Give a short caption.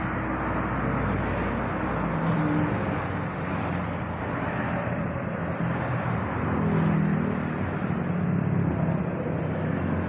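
Busy highway traffic heard from the roadside: diesel coaches and motorcycles passing one after another, their engines and tyre noise swelling and fading with each pass.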